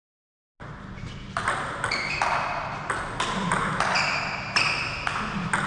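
Table tennis rally: the celluloid-type ball knocks off bats and bounces on the table, one player chopping with long-pimpled rubber against the other's topspin. The sharp, ringing knocks come about two a second, starting about half a second in.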